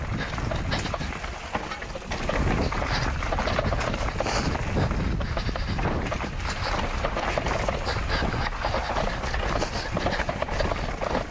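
Mountain bike running down a woodland dirt trail: tyres rolling over rough ground, the bike rattling constantly, wind on the microphone. The rider is breathing hard.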